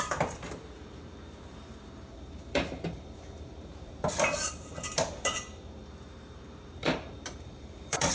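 Metal spoon clinking and scraping against a stainless steel mixing bowl as sauced chicken wings are scooped out. It comes as a few separate sharp clinks with short ringing, the busiest spell about halfway through.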